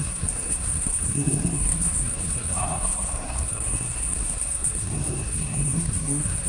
sonopoetic path, Maribor, Slovenia - walking, earings touching microphone wires
summer night in the park
July 2015